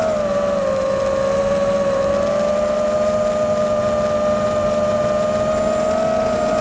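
FPV quadcopter's electric motors and propellers whining steadily in flight, heard close up from the drone's own onboard camera, the pitch wavering slightly with the throttle.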